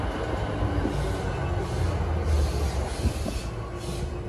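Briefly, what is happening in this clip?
E217 series commuter train pulling into the platform and braking to a stop, its running noise easing as it slows.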